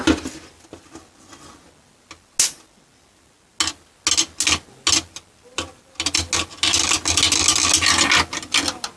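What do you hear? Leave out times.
A PC power supply's metal case and heatsink-laden circuit board being handled and pulled apart by hand: irregular bursts of scraping, rubbing and clicking, with quiet gaps between them.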